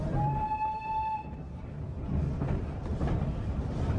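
A steam locomotive's whistle sounds one short blast of about a second, a single steady pitch. Underneath it the moving train rumbles and clatters continuously.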